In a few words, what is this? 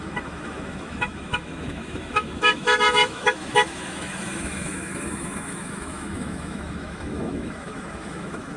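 motorcycle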